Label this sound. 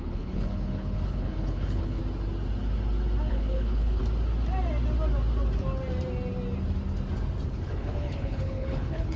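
bus engine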